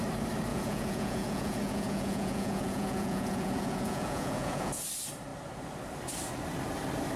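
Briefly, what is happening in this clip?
Diesel locomotive's engine running steadily as it moves slowly past at close range, shunting with passenger coaches in tow.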